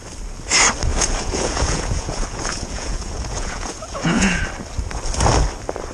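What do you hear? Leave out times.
Footsteps and rustling as someone walks through low heath and scrub.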